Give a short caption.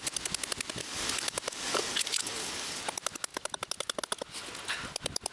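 Forest axe chopping into a sweet chestnut billet, carving away wood to form a mallet handle: rapid strings of sharp wooden knocks in bursts, with short pauses between runs.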